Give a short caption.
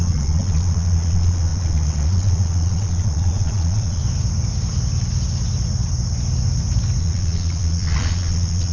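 Steady high-pitched insect chorus of crickets over a low rumble. A few faint short chirps sound now and then.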